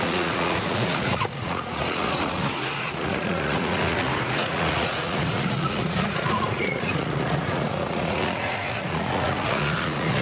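Several motocross bikes revving and running at once, engines rising and falling in pitch as the riders take the ramps, inside a large arena hall.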